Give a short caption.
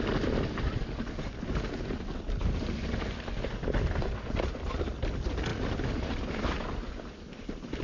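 Commencal mountain bike rolling fast down a dry dirt trail: tyres crunching over dirt and roots, with frequent clicks and knocks from the bike rattling over bumps, under a steady low rumble of wind on the microphone.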